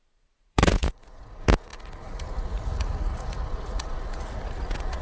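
Wind buffeting and road rumble on a bicycle-mounted camera's microphone while riding, with sharp knocks and clicks. It starts suddenly about half a second in, with a loud knock shortly after, and cuts off suddenly near the end.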